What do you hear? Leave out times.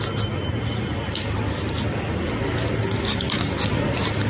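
A small knife blade slitting open a paper envelope: paper tearing and scraping in short, scratchy strokes.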